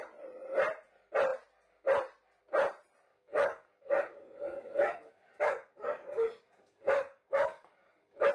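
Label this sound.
dog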